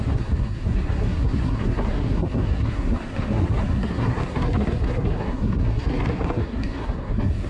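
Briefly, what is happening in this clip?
Mountain bike descending a dirt trail: wind rushing on the microphone over the rolling of the tyres on dirt, with frequent small clicks and rattles from the bike.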